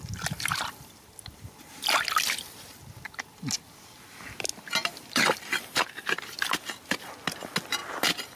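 Water trickling and splashing as hands work in a shallow muddy pool. From about four and a half seconds in, a quick, irregular run of sharp clicks and scrapes as a metal bar digs into wet rock and mud.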